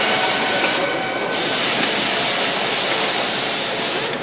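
Compressed air hissing from an overhead pneumatic assembly tool: a burst of about a second, a short break, then a longer burst of nearly three seconds that stops near the end.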